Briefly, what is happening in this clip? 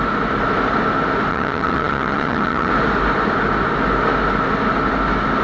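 Steady engine and road noise of a vehicle cruising at highway speed, with a steady high-pitched whine running over it.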